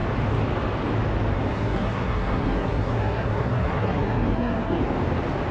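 Steady wind noise on the microphone: an even rushing sound with nothing standing out.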